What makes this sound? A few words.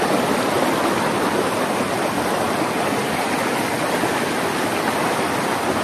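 river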